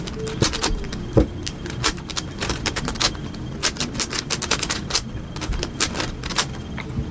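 A stickerless plastic 3x3 Rubik's cube being scrambled by hand: a quick, irregular run of sharp clicks and clacks as its layers are turned.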